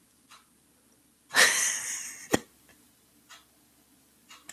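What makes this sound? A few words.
breathing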